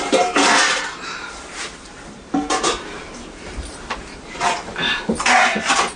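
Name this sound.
steel plates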